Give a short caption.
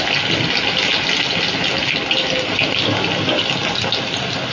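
Egg omelette batter frying in hot oil in a wok: a steady sizzle with scattered crackling pops, easing slightly in loudness.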